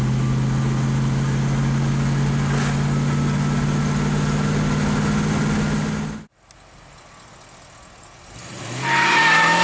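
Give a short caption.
1968 Dodge Dart GTS's 340 V8 cruising with a steady drone heard inside the cabin. After a cut, the same car is heard accelerating hard, its pitch rising and breaking several times as the automatic shifts up firmly.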